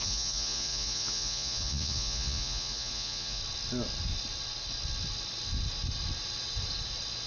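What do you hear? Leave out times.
Steady high-pitched insect chirring in a summer field.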